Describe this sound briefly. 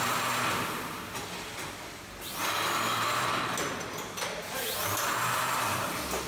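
Automatic grain and nut weighing and vacuum-packing machine running through its cycle.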